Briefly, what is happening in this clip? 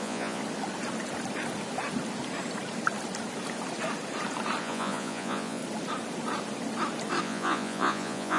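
Small river flowing over a shallow stretch: a steady, gentle splashing and babbling of water.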